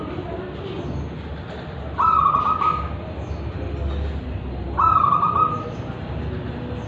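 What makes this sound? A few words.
zebra dove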